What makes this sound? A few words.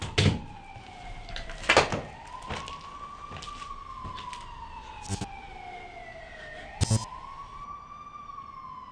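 siren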